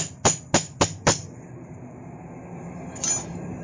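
Blacksmith's hammer striking metal on an anvil, a run of sharp ringing blows about three a second that stops about a second in, then two more blows near the end.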